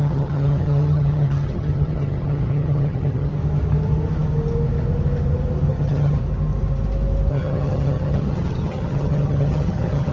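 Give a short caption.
Adtranz C801 light-rail car heard from inside the cabin.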